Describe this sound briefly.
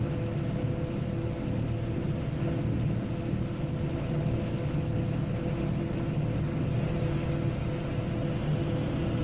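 Venetian vaporetto's diesel engine running steadily underway, heard from aboard, with water rushing along the hull.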